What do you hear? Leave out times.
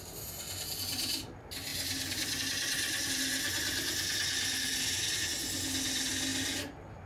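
A handheld usaba scraper with a rolled edge cuts a dry wood cup spinning on a Japanese-style lathe, making a hissing scrape in long passes.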